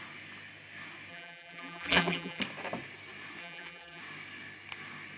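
A sudden loud knock, followed by two fainter knocks about half a second and a second later, over low room noise.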